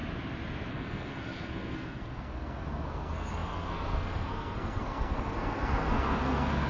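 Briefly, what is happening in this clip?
Diesel logging trucks passing one after another on the road, their engines running under tyre noise and passing car traffic.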